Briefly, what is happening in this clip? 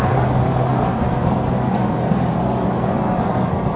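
Scania single-deck bus's diesel engine driven hard at speed, heard from inside the saloon as a steady drone with road noise.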